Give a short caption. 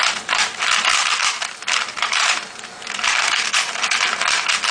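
A 3x3 Rubik's cube being turned fast by hand.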